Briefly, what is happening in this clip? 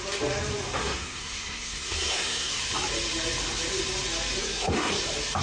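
A cleaver chopping tomatoes on a wooden chopping block: light taps early on.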